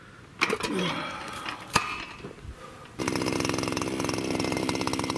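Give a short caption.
Handheld petrol post-hole auger boring into dry soil, its small engine running under load with the pitch rising and falling as it digs.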